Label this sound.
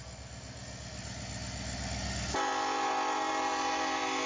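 train horn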